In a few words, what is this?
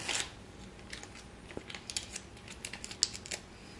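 food packaging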